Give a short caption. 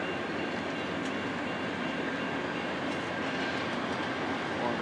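Amtrak Superliner bilevel passenger cars rolling past as the train pulls out of the station, giving a steady rumble of wheels on rail that holds level throughout.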